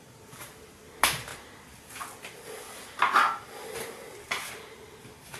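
Plastic plinth cover at the base of a Hotpoint Ariston washing machine being pried off, its retaining clips letting go with a series of sharp plastic clicks and snaps. The loudest snaps come about a second in and again about three seconds in.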